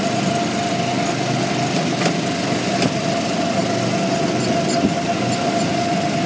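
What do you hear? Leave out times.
Go-kart engines running steadily, heard from the seat of a moving kart on the track, with a constant high whine over the engine noise.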